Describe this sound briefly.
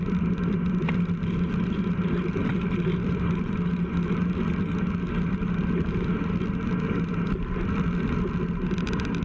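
Steady wind rush and road noise on a bicycle-mounted action camera riding along a road, with a constant low hum under it.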